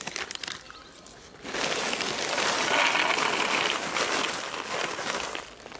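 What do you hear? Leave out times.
Dry cat kibble pouring from a paper bag into a foam tray.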